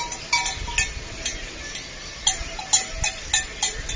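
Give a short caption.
Bells hung on sheep clanking irregularly as the flock moves about.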